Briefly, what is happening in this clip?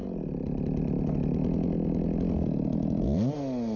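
Stihl petrol chainsaw cutting through a sycamore log.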